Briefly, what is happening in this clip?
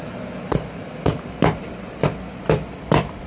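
Sneakers knocking and tapping against a hard floor as they are tried on and stepped in: a run of about twenty sharp, irregular knocks.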